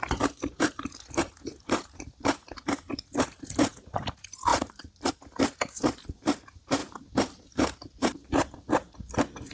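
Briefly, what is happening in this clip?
A person chewing crunchy food up close, a fast run of moist crunches and clicks.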